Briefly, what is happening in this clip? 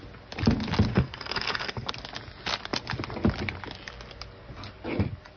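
Clear cellophane (OPP) packing bags crinkling in the hands as they are opened and handled, with stretches of peeling, tearing-like rustle from the adhesive strips. A few sharp snaps and taps stand out.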